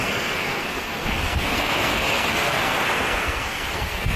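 Rough sea surf washing onto the shore in a steady rush. Wind buffets the microphone with low thumps about one and a half seconds in and again near the end.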